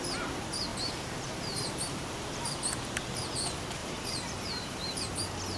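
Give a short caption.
Lesser goldfinch singing.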